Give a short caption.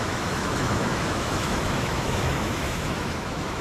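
Sea surf breaking and washing onto the shore: a steady, loud rush of water.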